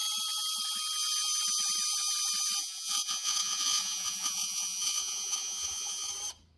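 Cordless drill driver in drill mode, first (low-speed) gear, cranking a scissor jack. Its motor whine falls slowly in pitch as the jack lifts the car, with a low grinding rumble growing in about halfway. It cuts off suddenly about a second before the end, followed by a single click.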